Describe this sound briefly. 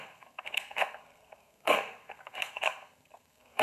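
Double Eagle P169 spring airsoft pistol being cocked and fired over and over: the plastic slide racked back and let go with a rattling clack, and a sharp snap as the trigger releases the spring.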